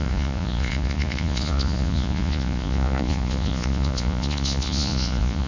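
Small clicks and rubbing of a rubber mounting sleeve being worked off a scooter's CDI box by hand, in two bursts about half a second in and again about three and a half seconds in, over a low steady hum.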